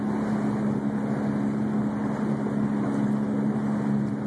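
A boat's motor running steadily: an even low hum under a constant hiss of wind and water.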